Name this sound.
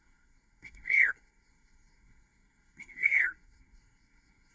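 whistle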